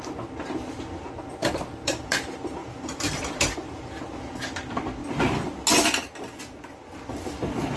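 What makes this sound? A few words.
dishes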